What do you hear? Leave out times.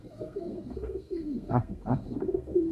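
Several domestic pigeons cooing, their short falling coos overlapping one another throughout.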